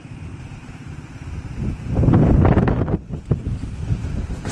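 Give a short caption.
A truck engine running close by.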